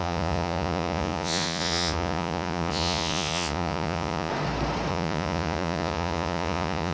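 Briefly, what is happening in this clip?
Steady low hum and hiss of background machinery.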